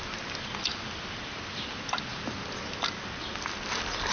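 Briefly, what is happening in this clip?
Frogs croaking.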